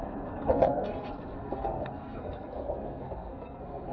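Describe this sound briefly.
Hooked white bass splashing and thrashing at the water's surface beside the boat.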